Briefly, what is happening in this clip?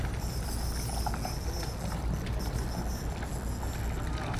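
Outdoor background noise: a steady low rumble with faint high-pitched sounds over it.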